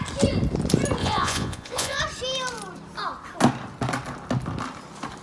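Young children's playful shouts and squeals, short rising and falling calls one after another, with a few sharp knocks, the loudest about three and a half seconds in.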